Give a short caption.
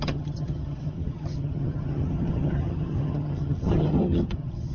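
Ford F-350's 6.7-litre Power Stroke turbo-diesel V8 running steadily under load while plowing snow.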